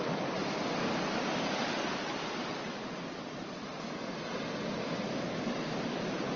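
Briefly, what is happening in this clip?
Ocean surf: a big wave's foamy wash rushing up over the sand in the shallows.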